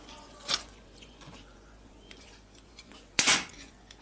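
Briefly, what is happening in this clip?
An aluminium Pepsi can being opened and handled.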